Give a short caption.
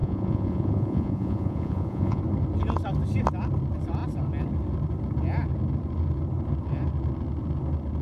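Steady rumble of wind buffeting the microphone and bicycle tyres rolling over a gravel trail during a ride.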